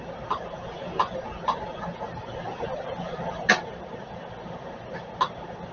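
Cooling blower of a two-4CX250B tube linear amplifier running with a steady hum, and a few short sharp clicks scattered over it, the loudest about three and a half seconds in.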